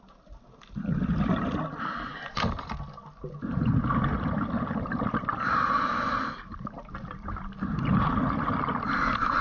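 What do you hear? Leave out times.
Scuba regulator breathing heard underwater.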